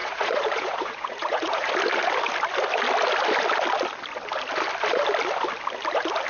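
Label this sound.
water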